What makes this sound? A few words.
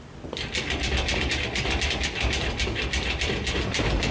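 clicking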